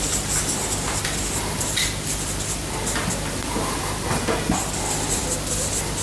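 Marker pen writing on a whiteboard: faint scratching strokes with a few light taps.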